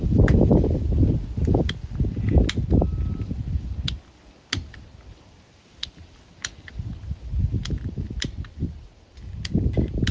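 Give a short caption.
Hand ratcheting pipe cutter working through a 2-inch pipe.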